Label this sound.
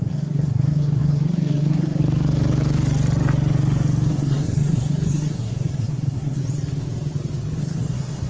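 engine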